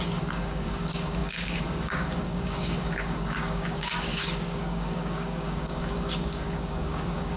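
Close-up biting and chewing of crispy pata, deep-fried pork leg, with sharp crunches of the crackling skin. The loudest crunches come about a second in and again about three and a half seconds in, over a steady low hum.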